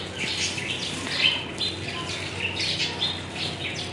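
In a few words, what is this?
bird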